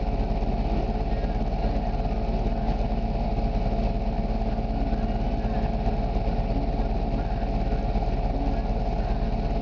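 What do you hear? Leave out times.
ATV engine idling steadily, with no revving.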